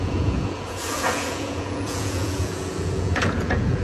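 Rear swing-door lock on a Wabash semi-trailer being worked by hand: a scraping rustle, then sharp metal clanks near the end as the lock-rod handle is swung into its keeper. A low truck rumble underneath fades out about half a second in.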